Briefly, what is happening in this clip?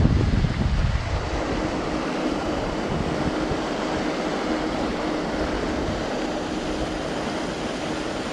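Steady outdoor hiss like rushing water, with a faint steady hum underneath.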